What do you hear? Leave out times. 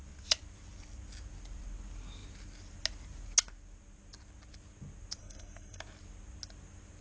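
Needle-nose pliers working a stripped iPhone bottom screw loose, giving scattered sharp metal clicks, a few louder ones among many small ticks, over faint handling noise.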